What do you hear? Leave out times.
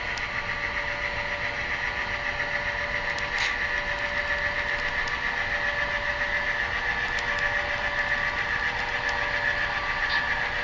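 HO-scale EMD GP9 diesel locomotive model with its sound running: a steady diesel engine drone.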